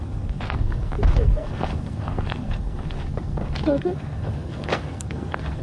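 Footsteps on a dirt hillside, irregular steps with the sharpest one about a second in.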